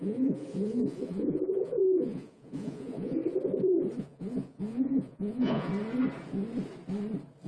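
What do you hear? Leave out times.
Several domestic pigeons cooing, their low rising-and-falling coos overlapping without a break.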